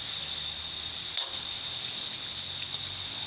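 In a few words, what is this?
hand clap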